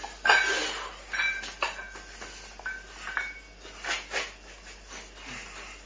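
Metal weight plates on a pair of dumbbells clanking and clinking against each other as they are lifted and moved. The loudest clank comes about half a second in, followed by several lighter ringing clinks.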